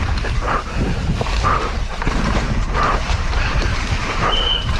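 Wind buffeting the microphone over the rumble and rattle of a downhill mountain bike running fast over wet mud and roots, with short bursts about once a second and a brief high squeal near the end.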